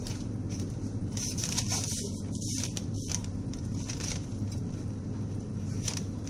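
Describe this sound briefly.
A kitchen knife cutting through layers of unbaked, oiled phyllo pastry in a baking tray: crisp rustling and crackling crunches in short spurts, over a steady low hum.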